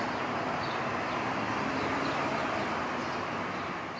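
Town street ambience: a steady wash of distant traffic noise with a few faint high chirps, fading out near the end.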